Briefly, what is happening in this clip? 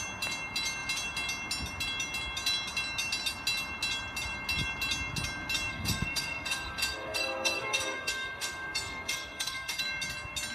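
Grade-crossing warning bells ringing steadily with a fast, even strike.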